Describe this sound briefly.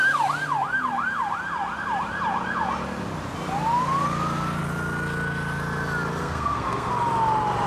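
UK police Peugeot 308 patrol car sirens.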